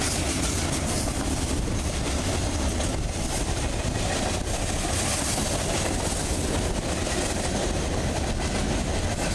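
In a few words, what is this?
freight train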